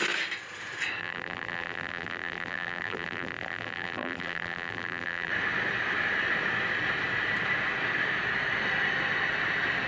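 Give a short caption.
Homemade bench-mounted circular saw running steadily with a high, even whine.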